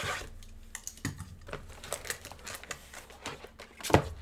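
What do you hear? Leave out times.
Topps Museum Collection baseball card boxes and packs being torn open and handled by gloved hands: irregular tearing and crinkling of wrapping, with scattered sharp clicks and knocks of cardboard.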